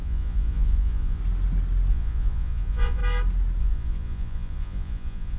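Steady low rumble of a car's engine and road noise heard from inside the cabin, with a car horn giving two short toots about three seconds in.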